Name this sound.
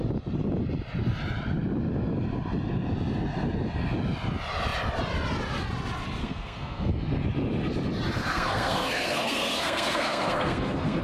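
model jet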